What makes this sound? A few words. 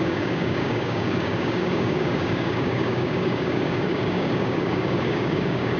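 fire pump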